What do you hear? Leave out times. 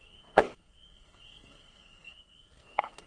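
Small axe chopping the branches off a felled cedar sapling.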